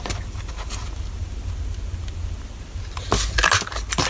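Handheld paper punch cutting a notch into card stock: quiet handling, then a short cluster of sharp crunching clicks about three and a half seconds in as the punch bites through the card.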